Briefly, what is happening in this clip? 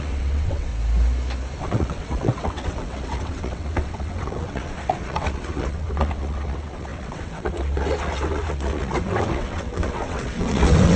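An off-road vehicle on 35-inch tires crawling through a trail obstacle: the engine runs low and uneven.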